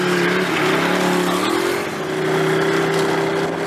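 Snowmobile engine running with a steady drone, its pitch shifting slightly about one and a half seconds in.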